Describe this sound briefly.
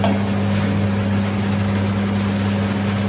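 Steady low machine hum, with two faint light clicks.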